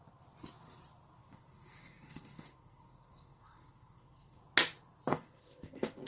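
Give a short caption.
Tabletop crafting sounds: a pen tracing around a tape roll on cardboard and small objects being set down.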